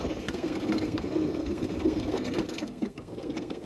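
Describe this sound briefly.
Domestic pigeons cooing continuously, several at once, swelling and falling, with wing flaps and a few sharp taps as they crowd and peck at corn held in a hand.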